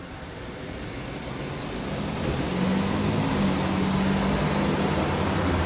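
Motor vehicle engine on the street, getting steadily louder and then holding a low, even hum from about two seconds in, as it approaches or passes.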